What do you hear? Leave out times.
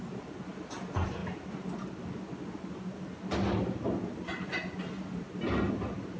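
A few knocks and clatters of a wire-mesh skimmer against a stainless steel pot.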